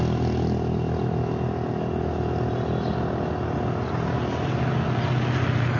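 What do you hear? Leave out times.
An engine running steadily close by.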